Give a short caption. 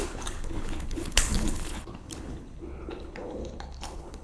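Close-miked biting and chewing of fresh grapes by two eaters: a continuous run of sharp, irregular bites and wet chewing crackles.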